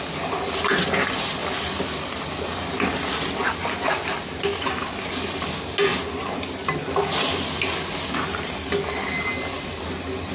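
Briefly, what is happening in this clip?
Cubes of beef spleen sizzling in oil and spice paste in a pot while being stirred with a wooden spatula, which scrapes and knocks against the pot many times.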